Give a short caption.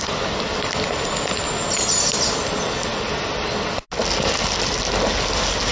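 Food sizzling and crackling in a small frying pan, a steady hiss with scattered pops.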